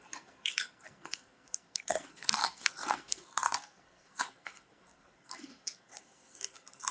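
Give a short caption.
People chewing and crunching crisp snacks at close range.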